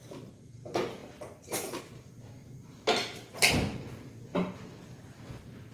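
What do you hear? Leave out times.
Handling noises: a series of knocks and rustles as a man moves about and sets a black object down on a wooden bench.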